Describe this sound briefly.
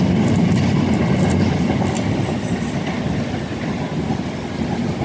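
Freight train of intermodal wagons passing fast: a loud, dense rumble of wagon wheels on the rails with scattered sharp clacks.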